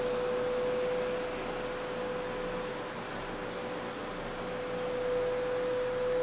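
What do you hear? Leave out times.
Rug Doctor TruDeep carpet cleaner running, its suction motor giving a loud, steady whine over a rushing noise.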